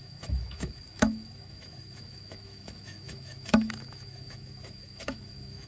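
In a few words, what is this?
knocking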